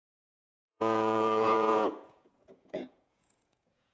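Handheld pneumatic cutting tool running at one steady pitch for about a second, cutting the plastic front body panel of a golf cart, then shutting off and dying away; a faint knock follows about a second later.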